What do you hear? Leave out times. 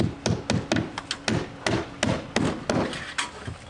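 Hammer driving a nail through wire stucco lath into the wall framing.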